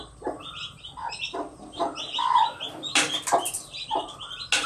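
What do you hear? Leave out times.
Backyard chickens clucking as they forage, with high peeping chirps from chicks. Many short, sharp rustles and taps come from pecking and scratching in dry leaf litter.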